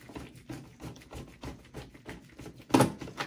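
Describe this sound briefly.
Phillips screwdriver backing out motherboard screws in a steel PC case: irregular light clicks and taps of the driver tip and the screws on sheet metal.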